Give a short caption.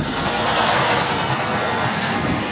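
Vehicle traffic across a truck-stop parking lot.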